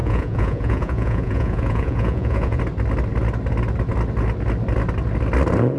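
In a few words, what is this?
car exhaust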